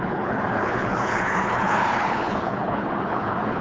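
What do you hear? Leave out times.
Rotary snow plow and its pushing diesel locomotives running under load while clearing snow.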